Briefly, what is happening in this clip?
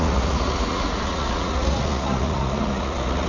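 Backhoe loader's diesel engine running steadily.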